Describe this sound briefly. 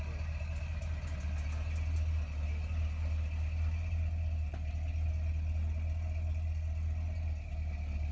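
A Chevy 350 small-block V8 breathing through Flowmaster mufflers, idling steadily with a deep low note.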